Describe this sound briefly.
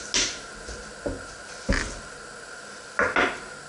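About seven short, sharp knocks and clicks of kitchen items being handled and set down on a wooden counter and cutting board, among them a cooking oil bottle and a metal spoon.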